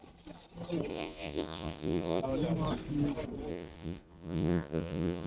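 Men's voices talking and calling out loudly, with a few short knocks.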